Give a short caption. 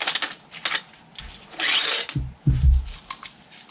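Metal clicks, clinks and knocks of a threaded T-handle bearing press being taken apart and its threaded rod drawn out of a bicycle front hub, with the tool parts set down.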